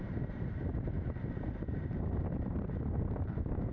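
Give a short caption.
Motorcycle engine running with wind and road noise, heard from the motorcycle as it rides along.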